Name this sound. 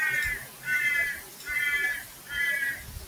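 bird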